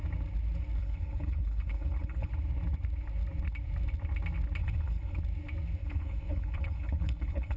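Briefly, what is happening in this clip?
Low, steady rumble of a 4x4's engine and drivetrain crawling along a rutted mud trail, picked up by a vehicle-mounted camera.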